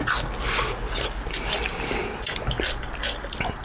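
Close-up eating sounds of someone chewing spicy instant noodles: scattered short wet clicks of the mouth, the loudest about two and a half seconds in.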